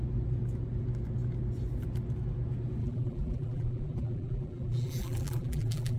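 A steady low hum runs throughout, with faint clicks of trading cards and hard plastic card holders being handled and a brief plastic rustle about four and a half seconds in.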